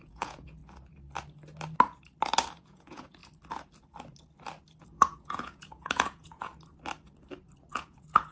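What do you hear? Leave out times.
Chalk being crunched and chewed close to the microphone.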